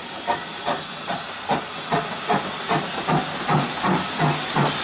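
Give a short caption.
Steam locomotive passing close by.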